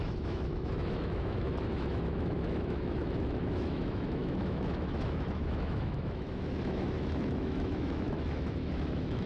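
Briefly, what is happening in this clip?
Motorcycle engine heard from the bike's onboard camera, pulling through the gears.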